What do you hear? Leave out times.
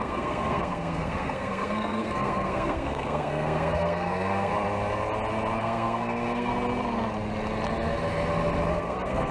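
Two-stroke engine of an old moped running under way, heard from on the bike. Its pitch climbs and drops several times as it speeds up and eases off.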